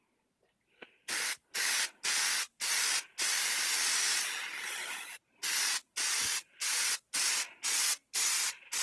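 Aerosol can of Plasti Dip rubber coating spraying in short hissing bursts, starting about one and a half seconds in. There is one longer spray of about two seconds in the middle, then a quick run of short bursts, two or three a second.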